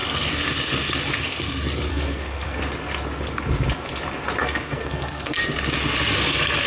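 Batter-coated fish fillets frying in hot oil: a steady sizzle with fine crackling, getting louder over the last couple of seconds. A low bump about three and a half seconds in.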